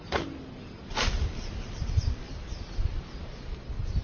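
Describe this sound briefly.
Slingshot being fired: sharp snaps.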